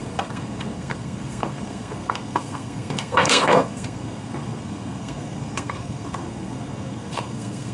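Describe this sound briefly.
HP-55 calculator's plastic case handled on a tabletop during disassembly: irregular clicks, taps and short scrapes, with a few louder clattering knocks.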